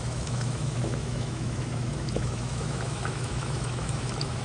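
Cornstarch-coated chicken pieces deep-frying in a pot of hot oil on their second fry to crisp them: a steady bubbling sizzle dotted with small pops. A steady low hum runs underneath.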